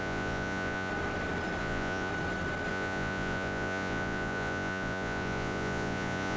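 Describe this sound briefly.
LiuGong single-drum road roller's diesel engine running steadily up close as the compactor drives over loose dirt, with a steady high whine over the engine drone.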